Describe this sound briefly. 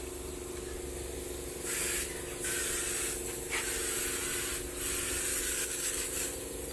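Compressed-air paint spray gun hissing in repeated on-off bursts as its trigger is pulled, spraying a paint finish.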